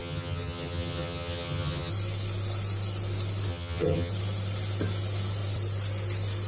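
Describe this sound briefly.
Onions and dals frying in hot oil in an aluminium pot, sizzling steadily as ground tomato paste is poured in and stirred.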